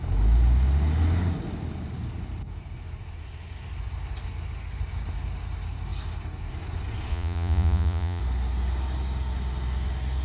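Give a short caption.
Diesel dump truck engine revving briefly as it manoeuvres.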